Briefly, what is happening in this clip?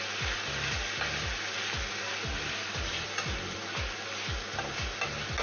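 Chicken and vegetables sizzling as they are stir-fried in a nonstick frying pan, with a spatula scraping and tapping against the pan.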